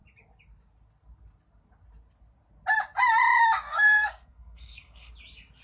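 A rooster crows once, about three seconds in, a loud multi-part crow lasting about a second and a half. Faint high bird chirps follow it.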